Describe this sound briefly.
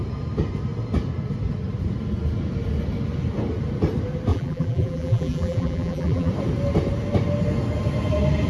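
Trenitalia ETR 104 'Pop' electric multiple unit pulling away: a rumble with the whine of its traction motors rising slowly in pitch as it gathers speed, and sharp wheel clicks over the track.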